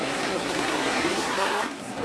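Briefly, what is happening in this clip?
Pickup trucks doing burnouts: engines revved hard, their pitch rising and falling over and over, above the loud hiss and squeal of spinning tyres.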